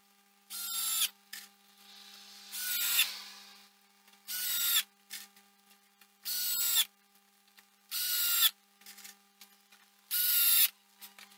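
Cordless drill run into wood in six short bursts, each about half a second, its motor whine rising as it spins up and then holding. A faint steady hum runs underneath.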